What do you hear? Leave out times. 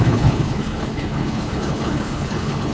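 Caterpillar backhoe loader's diesel engine running steadily as the backhoe arm digs.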